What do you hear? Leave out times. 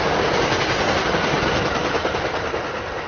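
MBTA commuter rail train passing at speed.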